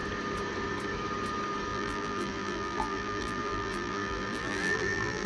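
Electric stand mixer running at a steady speed, its flat beater churning a wet butter, sugar and egg mixture in a steel bowl: an even motor hum with a steady whine on top.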